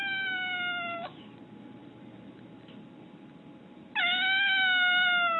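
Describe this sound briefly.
Domestic cat giving two long, drawn-out meows.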